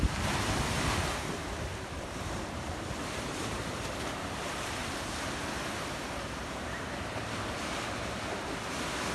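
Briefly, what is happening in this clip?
Surf washing steadily over rocks below, rising and falling gently in swells.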